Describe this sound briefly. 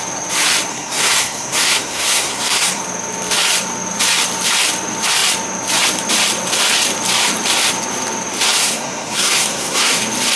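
Insects chirring steadily.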